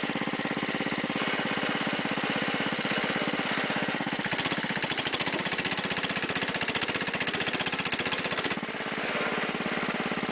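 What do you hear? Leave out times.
Wheel Horse garden tractor's engine running steadily as the tractor is driven along.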